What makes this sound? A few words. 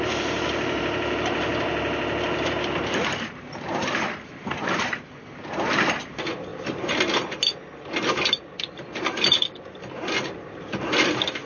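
engine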